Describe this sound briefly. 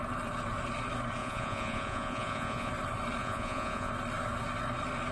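Large gas torch flame burning steadily into a hooded ceramic crucible, preheating it before the silver is added. The rushing noise holds at one even level throughout.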